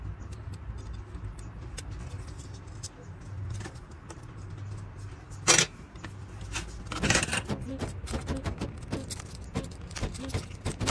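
Small tools and parts clicking and lightly clinking during hand repair work on a tablet, over a low steady hum. There is a short loud noise about five and a half seconds in, another about seven and a half seconds in, and denser clicking after that.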